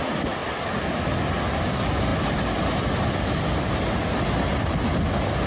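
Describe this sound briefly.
Ocean surf washing steadily, with wind buffeting the microphone in low, uneven gusts.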